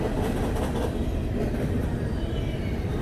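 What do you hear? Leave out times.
Double-stack intermodal well cars rolling past close by: a steady, loud rumble of steel wheels on rail, with occasional sharp clicks.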